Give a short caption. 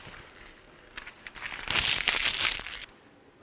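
Protective plastic film being peeled off clear acrylic guitar body pieces and crumpled up, a crackly rustle and tearing that comes in repeated bursts.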